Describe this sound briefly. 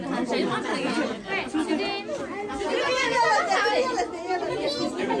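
Overlapping chatter of many voices at once, adults and young children talking over each other in a room.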